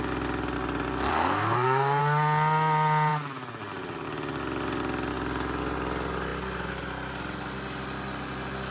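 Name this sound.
brush cutter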